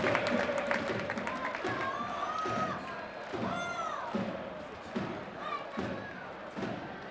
Rue du Manoir, Guingamp, France - Ambiance au stade du Roudourou à Guingamp
Le stade du Roudouroù accueille la dernière rencontre du championnat D2, En Avant de Guingamp contre Le Havre. Enregistrement zoom H4.
Bretagne, France métropolitaine, France